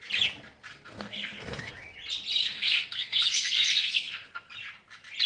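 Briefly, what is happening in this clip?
Budgerigars chattering and warbling in a continuous busy stream of chirps and squawks, broken by short pauses.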